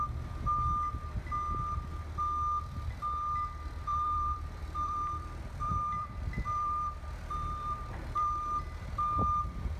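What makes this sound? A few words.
forklift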